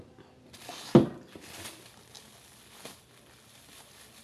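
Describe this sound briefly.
Ceramic plates clattering, knocking and scraping as they are hand-washed at a stainless steel sink.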